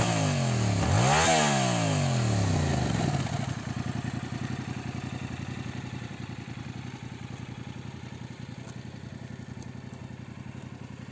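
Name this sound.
motorcycle engine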